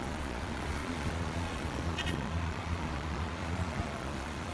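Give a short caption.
Steady road traffic noise: cars and buses running along a busy street, a continuous low rumble with a hiss of tyres.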